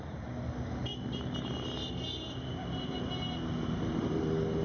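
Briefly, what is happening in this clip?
Procession of motorcycles and trikes riding past at low speed, several engines running at once in an overlapping drone.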